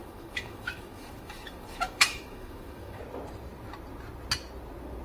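Five or so faint, sharp metallic clicks and taps, the loudest a little over two seconds in: a screwdriver and small Edelbrock carburetor parts being handled while the needle seats are snugged down a quarter turn.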